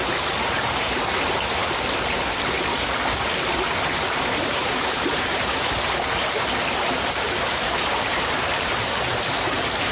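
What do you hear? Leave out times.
Steady rain falling, an even hiss of water dotted with many small drop ticks.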